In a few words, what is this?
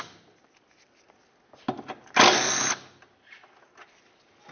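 power tool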